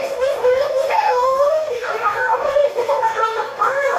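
Dialogue from a television drama, a high-pitched voice speaking without pause, with a rising and falling wail near the end.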